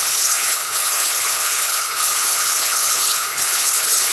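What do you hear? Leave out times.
Paint spray gun hissing steadily as it sprays primer onto drywall.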